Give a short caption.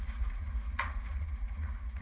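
Off-road vehicle driving down a rough dirt track, heard through a bonnet-mounted camera: a steady low rumble of engine, vibration and wind buffeting on the microphone.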